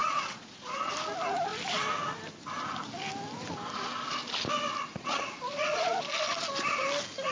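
Flock of hens clucking, a steady string of short calls one after another, with a sharp click about four and a half seconds in.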